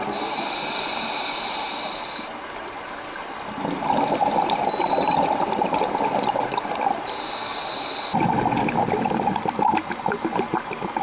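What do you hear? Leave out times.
Scuba diver breathing through a regulator underwater.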